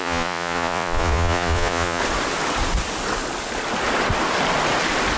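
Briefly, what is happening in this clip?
Choppy sea water splashing and rushing close to the microphone, with wind gusts buffeting the microphone now and then.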